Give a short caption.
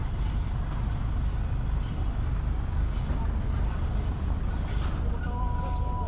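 Steady low rumble of an idling vehicle engine on a street, with people talking in the background and occasional sharp knocks.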